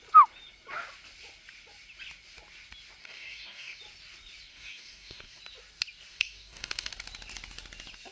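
A short bird squawk gliding down in pitch about half a second in, over faint background chirping. Near the end comes a quick flurry of wingbeats as a young red-breasted parakeet takes off.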